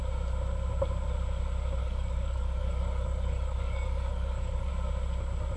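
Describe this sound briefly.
Boat motor running steadily at low speed: a constant low rumble with a steady hum.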